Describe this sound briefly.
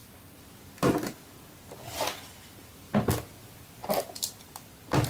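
Cardboard perfume boxes set down one after another on a boxed gift set: four sharp knocks, with softer rustling between them.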